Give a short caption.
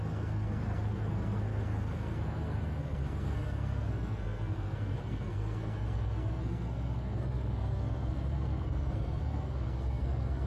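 Kubota farm tractor's diesel engine running under load while tilling a flooded paddy, its pitch rising and falling in slow swells.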